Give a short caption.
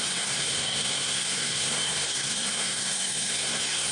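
Sawmill band saw running steadily, its blade cutting lengthwise through a log fed by hand. A loud, even, high-pitched noise with a steady shrill whine.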